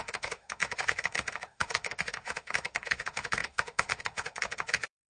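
Rapid keyboard typing, many sharp keystroke clicks a second with brief breaks, keeping time with text being typed out letter by letter; it cuts off suddenly about four and a half seconds in.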